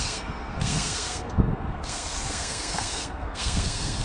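Aerosol can of CRC penetrating spray hissing in long bursts with short breaks between them, being worked into the excavator's sticking hydraulic control valves to free them. There is a low knock about one and a half seconds in.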